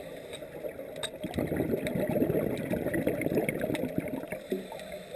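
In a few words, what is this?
scuba bubbles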